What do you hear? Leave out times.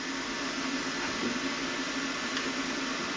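A steady machine whir: an even hiss with a low, constant hum underneath, from a running fan or motor.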